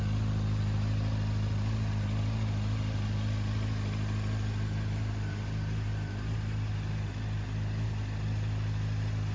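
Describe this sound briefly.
2013 Honda CBR600RR's inline-four engine idling steadily through a Moriwaki aftermarket silencer.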